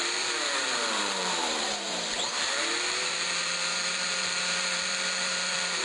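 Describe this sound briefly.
Household vacuum cleaner running loud with a steady rushing hiss.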